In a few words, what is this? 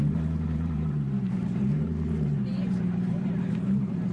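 car engine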